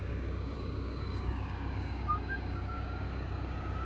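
An engine idling steadily, with a faint, thin whine from the winch as it drags a wrecked SUV onto a flatbed trailer, starting about halfway through.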